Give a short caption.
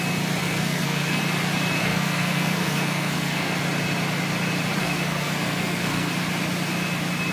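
Walk-behind floor scrubber running steadily as it scrubs concrete-cutting slurry off the slab: a constant motor drone with a thin high whine over a rushing hiss.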